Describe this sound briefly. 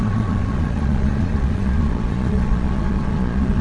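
1971 Chevrolet C10 pickup's engine idling steadily.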